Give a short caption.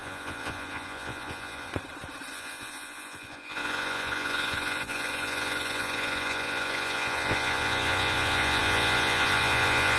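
Modified Predator 212cc single-cylinder go-kart engine (governor removed, Mikuni carburettor) pulling hard on a top-speed run.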